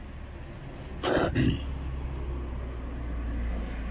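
A person coughs once, a short harsh burst about a second in, over a steady low background hum.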